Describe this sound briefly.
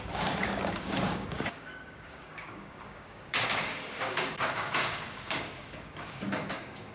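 Tap water running onto raw peanuts in a plastic colander while hands rub them clean.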